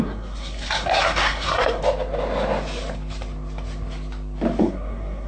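Cardboard card boxes and a stack of trading cards being handled: a light knock, then a stretch of rustling and scraping of cardboard, and another light knock near the end.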